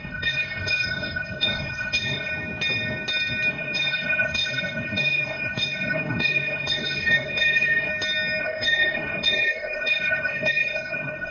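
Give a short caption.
Narrow-gauge steam locomotive. A steady chord of high tones sounds throughout.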